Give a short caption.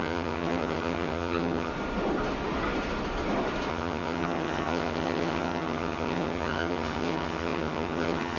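JR Kyushu 713 series AC electric multiple unit running at a steady speed: a continuous hum of motor and running gear over wheel-on-rail noise.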